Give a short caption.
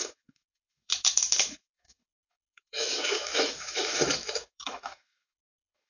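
Close-up eating sounds: lip smacks and sucking on fingers and shellfish meat, with crackly snaps of shells being cracked and peeled. They come in three short bursts.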